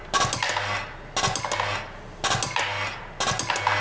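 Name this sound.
bowl feeder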